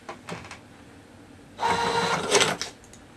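Epson receipt printer printing a receipt: about a second of steady mechanical whirring that starts a little before the halfway point and stops shortly after. A couple of light clicks come before it.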